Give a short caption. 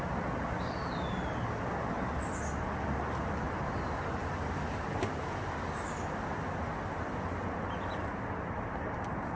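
Steady outdoor background hum, like distant traffic.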